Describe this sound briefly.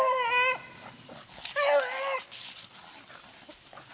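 Beagle baying on a cottontail rabbit's scent.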